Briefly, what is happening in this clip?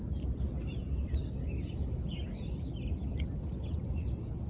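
Outdoor lakeside ambience: many small birds chirping and calling here and there over a steady low rumble, with a few brief swishing noises.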